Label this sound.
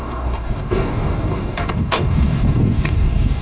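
car trunk lid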